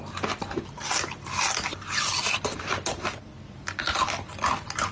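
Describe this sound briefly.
Crisp, irregular crunching of a mouthful of watermelon rind being chewed.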